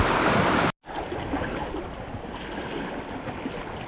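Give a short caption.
Fast river water rushing over rocks, loud and steady.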